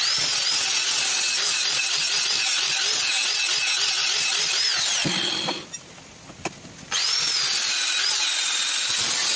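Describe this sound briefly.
Electric angle grinder with a flap disc grinding a steel knife blank cut from an old leaf spring, a loud steady grinding with a whine that wavers up and down as the pressure on the disc changes.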